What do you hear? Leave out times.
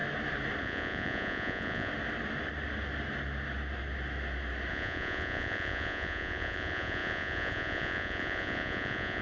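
Steady hiss and rumble of a faint recording boosted to a high level.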